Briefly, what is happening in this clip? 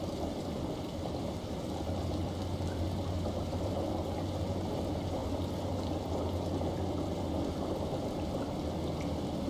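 Ambient mix of steady heavy rain and running water, with faint crackling from a fire.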